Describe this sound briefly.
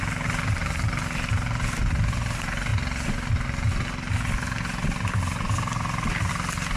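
Wind buffeting the microphone: an irregular low rumble over a steady hiss.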